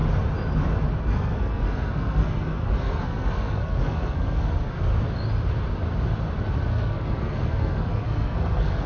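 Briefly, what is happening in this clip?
Freight train of enclosed autorack cars rolling past: a steady rumble of steel wheels on the rails, with faint clicks of the wheels over the track.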